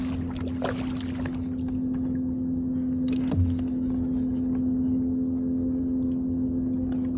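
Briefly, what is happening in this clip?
A steady motor hum.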